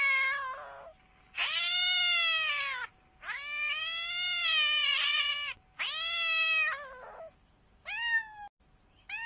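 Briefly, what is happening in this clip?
Domestic cat meowing.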